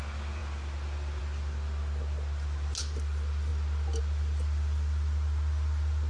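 Polaris Ranger XP 1000 side-by-side's engine idling with a steady low hum. A single sharp click comes about two and a half seconds in, and a short rising-and-falling chirp near the end.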